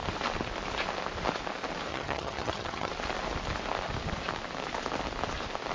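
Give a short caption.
Steady rain falling, with many separate drops pattering close by.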